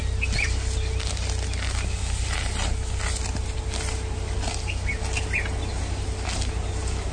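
Cows grazing, tearing and cropping mouthfuls of grass and weeds in short, irregular rips. Faint bird chirps come in a few times.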